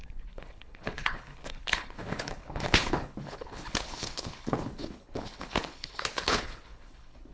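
White cardboard product box being opened by hand: the packaging crinkling and tearing as it is picked open, and the boxes being handled, with irregular rustles and light knocks.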